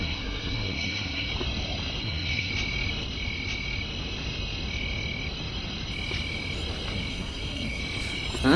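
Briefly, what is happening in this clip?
Night insects, crickets, trilling steadily.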